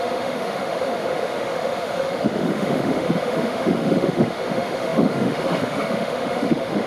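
An LNER InterCity 225 train pulling slowly out of the platform: a steady rumble of its wheels on the rails, with irregular low clunks and a constant mid-pitched hum.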